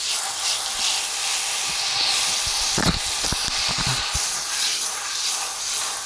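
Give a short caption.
Water spraying from a handheld shower head onto a cat's wet fur: a continuous hissing spray that swells and thins as the head moves.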